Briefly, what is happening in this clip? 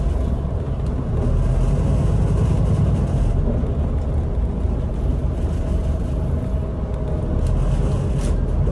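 Scania Citywide LFA city bus driving, heard from inside the passenger cabin: a steady engine drone and road rumble.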